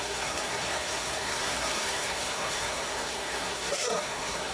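Chicken pieces sizzling in oil in a stainless steel frying pan, a steady hiss, with one brief louder pop about four seconds in.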